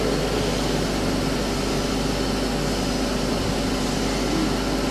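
Steady background hiss with a low, constant hum: the room tone of a large hall and its microphone system, with no speech.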